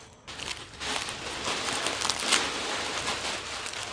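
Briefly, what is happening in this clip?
Thin, fresh lavash bread being torn apart by hand, crackling as it crisps and crumbles like a thin cracker. After a few light clicks.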